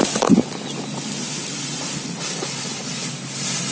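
Outdoor field ambience: a faint, steady hiss with a low hum underneath, after a few loud, short rustling bursts in the first half-second.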